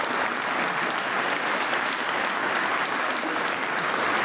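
Audience applauding, a steady round of clapping that holds at an even level.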